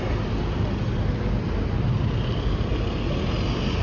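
City street traffic: a steady low rumble of passing cars and engines.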